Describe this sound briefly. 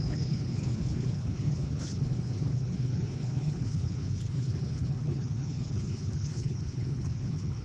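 Steady low outdoor rumble with a thin, steady high-pitched hiss above it and a few faint ticks.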